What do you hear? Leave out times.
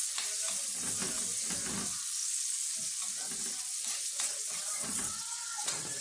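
Chopped garlic and onion sizzling in oil and margarine in a metal wok, frying until lightly toasted, while a metal spatula stirs them and scrapes and clicks against the pan.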